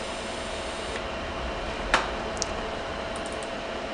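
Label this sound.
room hum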